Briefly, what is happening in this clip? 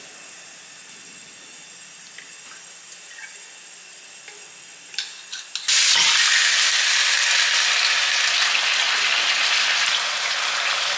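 Gas hob igniter clicking rapidly as a burner is lit.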